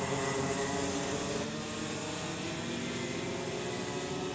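Several 125cc two-stroke racing kart engines running at high revs together, their overlapping whines shifting slightly in pitch as the karts pass.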